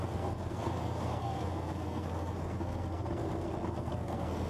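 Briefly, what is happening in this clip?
Vintage dirt-track race car's carbureted engine running at a steady, moderate pace, heard close to its hood-mounted air cleaner.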